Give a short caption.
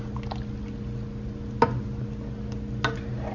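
Pork belly simmering in water in a pan, stirred with a plastic spoon: the liquid sloshes and squishes, with a few short knocks of the spoon against the pan, over a steady low hum.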